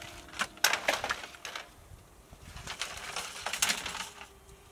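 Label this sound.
plastic crates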